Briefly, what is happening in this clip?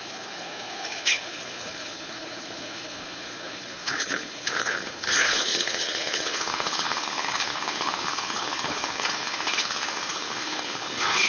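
Handheld jackhammer driving an Oz Post steel fence-post spike into the ground in several loud bursts, over a steady engine drone from the tractor. The audio runs at double speed.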